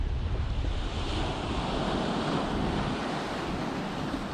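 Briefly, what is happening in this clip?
Strong wind buffeting the microphone over the sound of sea waves breaking and washing across boulders.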